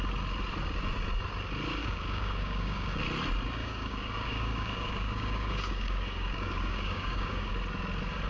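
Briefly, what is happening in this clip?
Single-cylinder four-stroke Yamaha WR dirt bike running on a rough trail, its engine note rising and falling with the throttle. A few sharp knocks and clatter from the bike over rough ground.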